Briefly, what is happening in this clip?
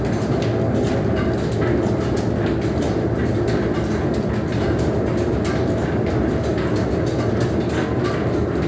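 Wanderer horizontal milling machine running off its flat belt drive: a steady mechanical running sound with a fast, continuous clatter of small clicks over it.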